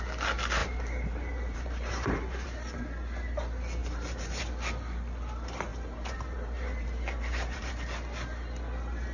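Kitchen knife slicing through peeled watermelon flesh: a series of short, wet scraping strokes, with one sharp click about two seconds in.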